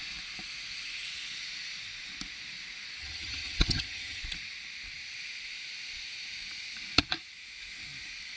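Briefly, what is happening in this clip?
Steady hiss of tyres rolling over a wet road, swelling and fading, with several sharp knocks along the way.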